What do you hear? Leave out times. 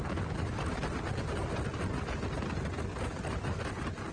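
A river speedboat under way at speed: steady engine and water noise from the hull, with heavy wind buffeting the microphone.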